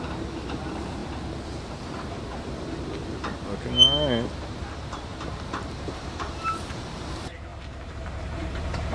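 Pickup truck engine running low and steady while reversing a dump trailer. There is a short, wavering human vocal sound about three and a half seconds in.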